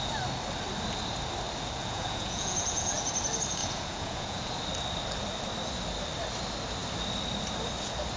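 Steady high-pitched insect drone, with a brief rapid trill about two and a half seconds in.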